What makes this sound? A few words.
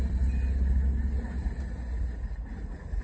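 vehicle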